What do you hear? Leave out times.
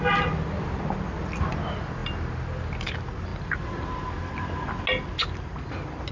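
Chopsticks clicking against a ceramic plate a few times while noodles are picked up, over a low steady background rumble with faint distant tones.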